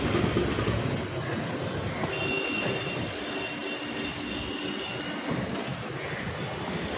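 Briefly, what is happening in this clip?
Busy street traffic.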